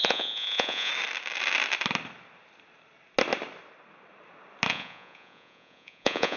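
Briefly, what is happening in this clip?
Jorge M52 firework battery firing.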